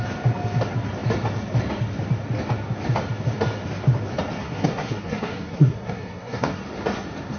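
Coaches of a departing passenger train rolling past at low speed, wheels clattering over the rail joints with a run of low thumps.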